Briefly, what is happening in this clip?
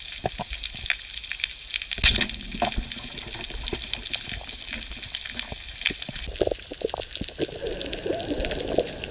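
Underwater crackling full of small clicks, with a steady high hiss.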